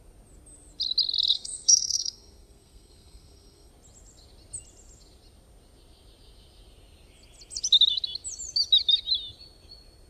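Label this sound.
bird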